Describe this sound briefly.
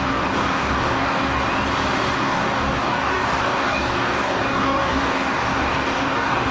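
Steady drone of an idling vehicle engine, with a constant low hum and no change in pitch.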